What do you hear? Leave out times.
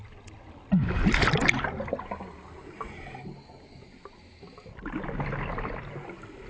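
A diver's slow breathing in the water.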